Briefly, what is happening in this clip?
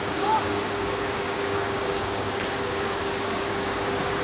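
Open-air football-pitch ambience: players' distant shouts over a steady rushing background and a faint steady hum.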